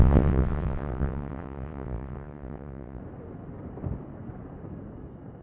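A large aerial firework shell bursting: a loud bang with a second sharp report just under a second later, then a long rolling echo that slowly fades over several seconds.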